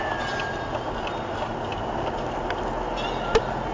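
Steady road and engine noise heard from inside a moving car's cabin, with a single sharp click about three and a half seconds in.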